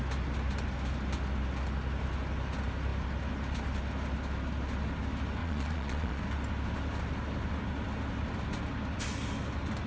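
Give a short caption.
Bus engine running steadily under road noise, heard from inside the cabin while driving.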